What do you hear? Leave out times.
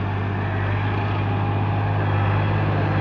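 Eicher tractor's diesel engine running under load as it hauls a trailer heaped with soil over dirt. Its low note drops and rises several times.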